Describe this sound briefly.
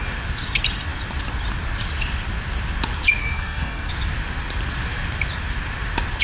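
Tennis ball being struck by rackets during a rally: sharp, short pocks with a brief ring.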